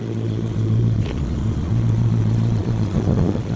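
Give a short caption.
A 1963 Flxible "Fishbowl" bus running and driving off.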